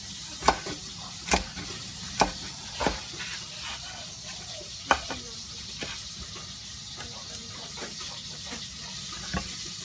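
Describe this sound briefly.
Kitchen knife chopping banana blossom peelings into thin strips on a wooden chopping board.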